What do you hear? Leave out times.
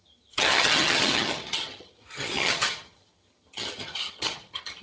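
A loaded barbell tipping off a bench press, its weight plates sliding off one end and crashing to the floor.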